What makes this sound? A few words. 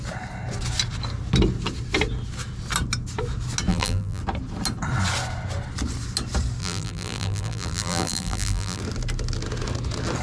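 ratchet wrench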